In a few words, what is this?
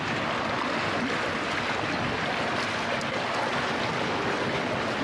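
waves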